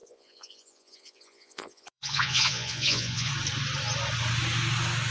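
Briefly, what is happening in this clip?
Kitchen tap water running and splashing onto beef tripe as it is rinsed by hand in a pot in the sink.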